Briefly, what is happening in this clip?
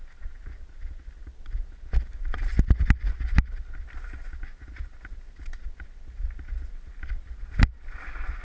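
A mountain bike running fast down a rough, rocky dirt trail, heard from a helmet camera: steady rumble and rattle from the tyres and frame, with wind buffeting the microphone.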